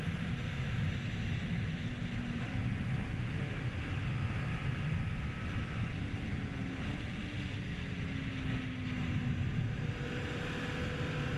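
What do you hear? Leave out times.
Honda CBR600RR's inline-four engine running at speed, its pitch rising and falling several times as the throttle and gears change through the bends, over a steady rush of wind noise.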